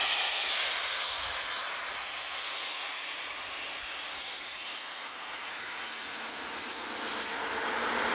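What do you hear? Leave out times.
Two vehicles passing on a rain-wet road, their tyres hissing through the water.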